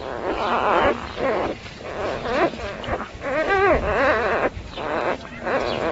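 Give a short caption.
Newborn puppies squeaking and whimpering while nursing against their mother.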